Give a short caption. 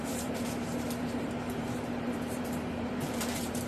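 Steady room noise with a constant low hum, and a few faint rustles and taps of packaging as hands work inside a cardboard box.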